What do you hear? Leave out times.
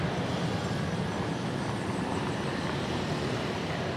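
Steady city traffic noise, mostly motorbikes and scooters running along the road.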